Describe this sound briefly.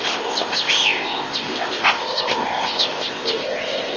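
Small birds chirping and twittering in many quick short notes.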